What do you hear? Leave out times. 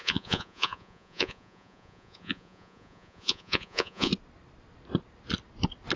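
Typing on a computer keyboard: an uneven run of single key clicks, broken by a few short pauses.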